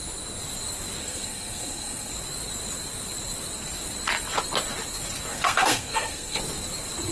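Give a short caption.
Steady high-pitched trilling of crickets.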